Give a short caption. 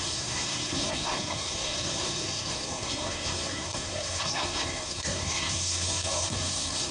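Cooked carrot mixture sizzling in a nonstick frying pan while a wire potato masher stirs and coarsely mashes the softened carrots, scraping through the mash.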